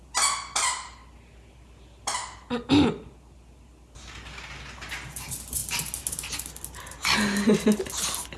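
Maltese dog giving short, high barks several times, with the click and patter of its paws on a laminate floor as it runs through the middle of the stretch.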